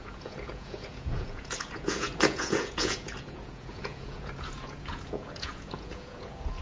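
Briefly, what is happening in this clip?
A man slurping spaghetti noodles and chewing.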